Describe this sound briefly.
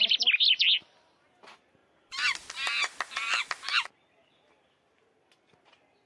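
Birds calling.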